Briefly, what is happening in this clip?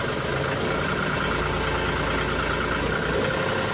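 John Deere 5405's three-cylinder turbocharged common-rail (CRDI) diesel engine idling steadily, heard from the driver's seat.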